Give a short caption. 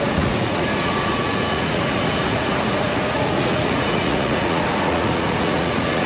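Steady machinery noise on a factory floor.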